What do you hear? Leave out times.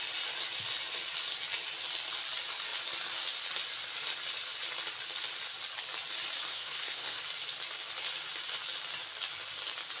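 Batter-coated chicken pieces deep-frying in hot oil in a steel kadhai.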